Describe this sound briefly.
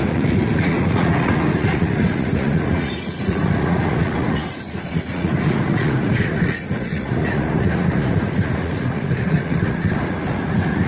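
Heavy freight train's tank cars and gondola wagons rolling past at close range. Steel wheels rumble on the rails and knock in an uneven clatter over the rail joints.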